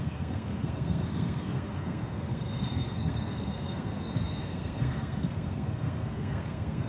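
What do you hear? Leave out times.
A freight train of autorack cars rolling past at speed, a steady low rumble of wheels on rails.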